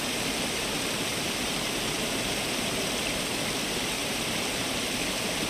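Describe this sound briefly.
Water from a garden fountain splashing and falling continuously: a steady, even rush with no change in strength.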